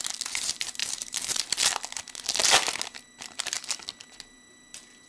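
Wrapper of a trading card pack being torn open and crinkled by hand: dense crackling for about three seconds, then a few scattered crinkles and ticks. A faint steady high-pitched whine from a computer fan is left once the crinkling stops.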